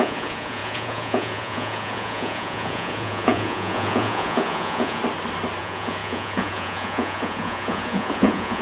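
Hand-cranked Maxant honey extractor being turned, spinning two frames of honey. A low, steady whirring hum from the turning reel comes in about half a second in and holds, with scattered light clicks and knocks throughout.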